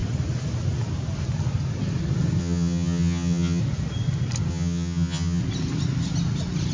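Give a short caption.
A steady low rumble, with a few faint, brief high clicks over it.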